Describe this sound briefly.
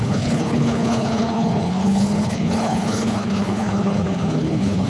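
Several race-car engines revving up and down at once, their pitch rising and falling continuously as the cars accelerate and slide around the dirt track.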